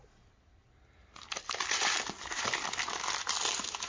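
Brown kraft packing paper crinkling and tearing as it is pulled off a wrapped bayonet, starting about one and a half seconds in.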